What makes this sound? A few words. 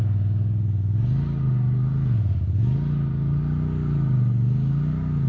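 UTV engine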